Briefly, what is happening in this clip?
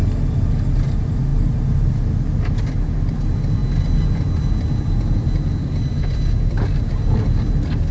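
Car cabin noise: the steady low rumble of the vehicle's engine and road noise, picked up inside the moving car, with a few faint clicks.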